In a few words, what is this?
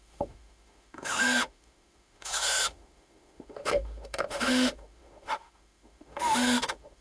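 cordless drill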